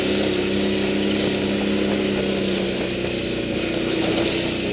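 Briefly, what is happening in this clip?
A touring motorcycle's engine running while riding an unpaved track, its note rising and falling several times.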